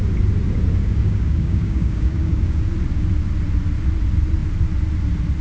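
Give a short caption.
Dark ambient drone: a deep, steady low rumble with faint tones above it that waver and drift slowly in pitch.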